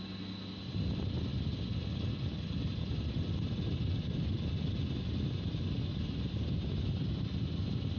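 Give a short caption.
Blown film plant machinery running.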